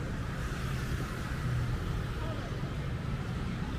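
Busy street ambience: a motor scooter's engine running close by at low speed, a steady low hum, with people talking faintly in the background.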